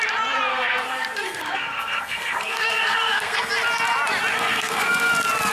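Voices calling out continuously over a horse race as the field breaks, with horses galloping on the dirt track underneath.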